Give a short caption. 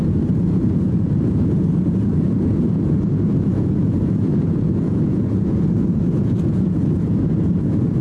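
Boeing 737-800 cabin noise heard from a seat over the wing: a steady, loud low rumble of the CFM56 jet engines and airflow during the climb after takeoff.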